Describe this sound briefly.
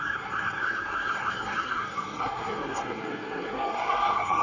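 Ambulance siren in a rapid yelp.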